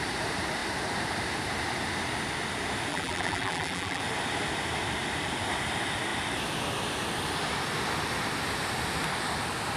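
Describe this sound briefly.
Steady rush of a large waterfall, water falling onto rocks in an even, unbroken noise.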